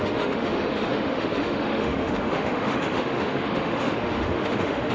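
Strong blizzard wind blowing steadily and buffeting the microphone, a loud, even rush of noise with a low rumble.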